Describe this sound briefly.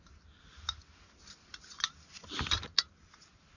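Camping cook gear being handled by hand: scattered small clicks and light rubbing of metal and plastic parts.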